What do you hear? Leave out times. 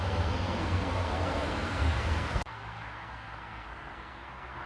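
Trains running through a station in two cuts. First comes a loud, steady low hum of a passing train.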